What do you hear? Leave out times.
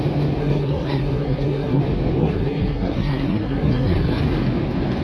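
Interior noise of a NABI 416.15-40SFW transit bus running: a steady engine and road rumble.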